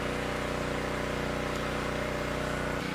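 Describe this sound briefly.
Honda 187 cc single-cylinder engine of a Craftsman 3200 PSI gas pressure washer running steadily under load, with the hiss of water spraying from the wand.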